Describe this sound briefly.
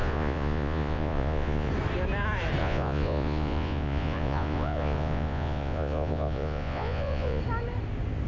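Motorcycle engine running steadily while riding along at speed, with wind and road noise on the microphone.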